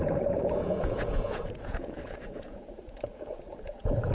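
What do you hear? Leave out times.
Scuba diver breathing through a regulator underwater.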